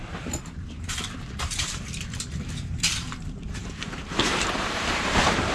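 Fabric car cover rustling as it is dragged back off the car: scattered swishes at first, becoming a louder, continuous rustle about four and a half seconds in, over a steady low rumble.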